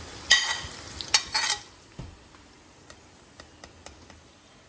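Sliced onions frying in desi ghee with a soft sizzle, stirred with a spatula that scrapes against the pan in two louder strokes about a half and one and a half seconds in, then lighter ticks.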